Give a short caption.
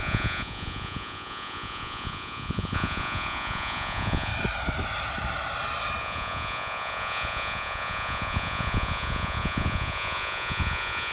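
Small gas-turbine engine and main rotor of a radio-controlled scale Airbus EC135 jet helicopter running: a steady high whine with several tones.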